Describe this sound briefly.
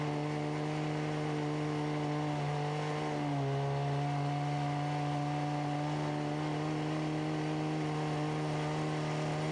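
Two 120cc two-stroke Stihl chainsaws (an 084 and an MS-880) run together at high revs on a dual-ended chainsaw mill, ripping a beech log. Part way through, the engine pitch falls away steeply as the saws slow.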